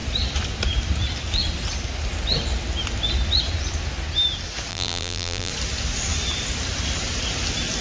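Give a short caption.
Birds giving short, high, repeated chirps in woodland at irregular intervals, over a low steady rumble.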